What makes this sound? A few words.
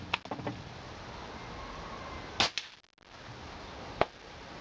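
air rifle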